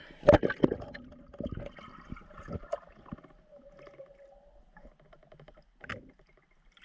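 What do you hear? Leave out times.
Muffled gurgling and bubbling of water around a camera mounted on a diver's goggles, as heard with the camera under water.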